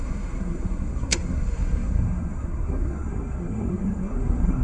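Steady low rumble of traffic crossing the concrete road bridge overhead, heard from beneath the span, with one sharp click about a second in.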